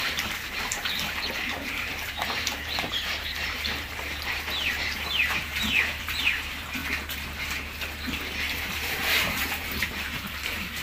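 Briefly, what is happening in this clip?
Pigs feeding on pellet feed scattered over a concrete floor, with quiet chewing and rooting. Birds chirp in the background.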